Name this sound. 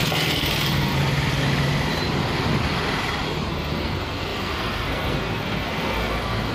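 road traffic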